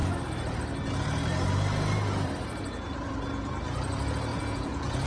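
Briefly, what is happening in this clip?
Engine of a rough-terrain forklift running steadily as the machine is driven slowly off a flatbed truck.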